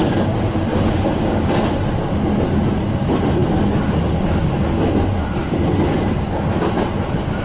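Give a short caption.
Running noise inside a JR East 209 series electric commuter train: a steady rumble of steel wheels on rail.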